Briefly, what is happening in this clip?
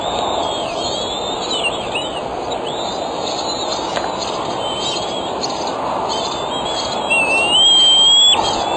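Bald eagles calling at the nest: a long series of high, thin chirping whistles.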